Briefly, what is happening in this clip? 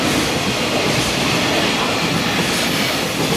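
Long JR Freight container train's flat wagons passing close by at speed, a loud, steady noise of wheels running over the rails.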